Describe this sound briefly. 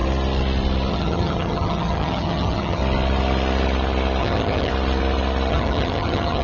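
Tractor diesel engines running hard and steadily under heavy load as two hitched tractors pull against each other in a tug-of-war.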